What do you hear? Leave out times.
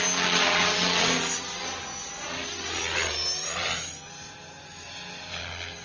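Radio-controlled model helicopter flying manoeuvres: the rotor blades chop loudly in surges while a thin high whine runs steadily, and the pitch rises and falls as the helicopter swoops about.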